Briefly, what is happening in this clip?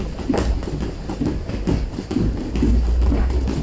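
Bare feet landing on mats in jumping switch lunges.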